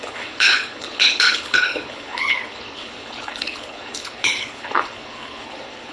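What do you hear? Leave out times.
Close-up eating by hand: irregular short smacks and clicks of chewing, fingers working food on a plate, and dish clinks.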